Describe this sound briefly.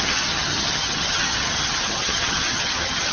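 Steady noise from a Nilgiri Mountain Railway steam locomotive, heard in its cab: a dense hiss over a low hum.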